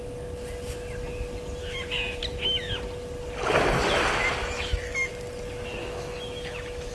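An African elephant sweeping its trunk through the water of a waterhole, making one splash about three and a half seconds in that lasts a second or so. Birds chirp in the background before and after, over a steady faint hum.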